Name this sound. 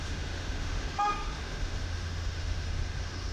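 car horn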